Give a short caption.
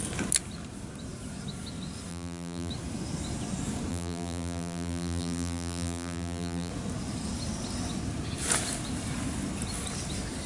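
Spinning reel being cranked as a lure is retrieved, over a low steady background.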